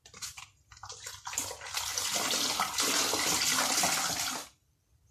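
A steady rush of running water, lasting about three seconds and stopping abruptly, after a few light knocks and rustles.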